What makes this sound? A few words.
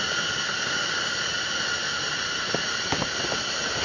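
hiss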